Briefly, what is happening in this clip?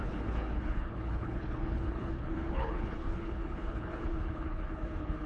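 Wind rushing on the microphone and street traffic during an e-bike ride.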